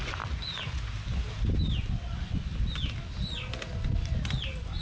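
A bird chirping over and over: short, falling notes, about seven of them spaced irregularly. Under them are low rumbles, loudest about two seconds in and again near four seconds.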